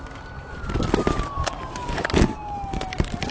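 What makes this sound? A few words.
siren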